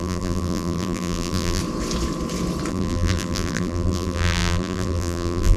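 Gloved hands folding and rolling a lettuce-filled tortilla wrap on a wooden cutting board: soft rustling and light taps, with a louder rustle about four and a half seconds in and again near the end, over a faint steady hum.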